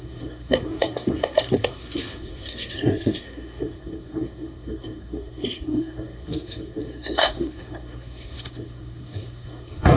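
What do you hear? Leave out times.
Stainless mesh strainer being shaken and tapped to sift milled charcoal powder, with the marbles used as milling media rolling and clicking inside it. It makes a steady run of small clicks and taps.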